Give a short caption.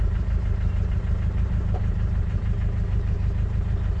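Land Rover Discovery 1 engine idling steadily, heard from inside the cabin.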